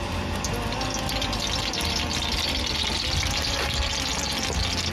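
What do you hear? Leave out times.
Melted pork lard poured into a hot metal pan over a wood fire, with a soft sizzle that grows steadily louder as the fat spreads and heats.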